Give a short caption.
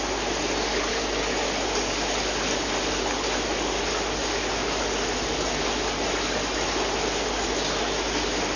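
Aquarium water circulation: a steady rush of moving water with a low hum underneath, unchanging throughout.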